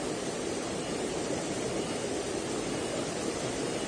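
Fast, shallow river water rushing steadily over and around rocks.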